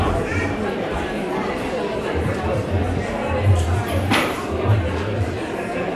neoscenes: before the Aladdin performance
Brunswick, New Zealand, 2 December 2010, 18:41